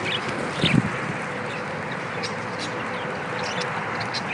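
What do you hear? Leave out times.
A flock of budgerigars chattering, with bursts of high chirps and warbles that come and go over a steady background hiss.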